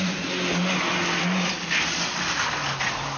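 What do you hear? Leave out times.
Toyota HiAce rally van's engine under load as the van slides through a corner.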